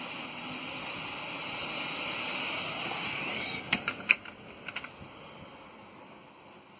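Steady rushing hiss of thunderstorm wind and rain, broken by a few sharp clicks about three and a half and four and a half seconds in; after the clicks the hiss fades away.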